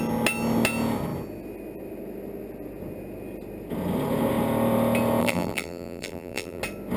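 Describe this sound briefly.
Blacksmith's hammer striking an iron bar on the anvil, with sharp ringing blows.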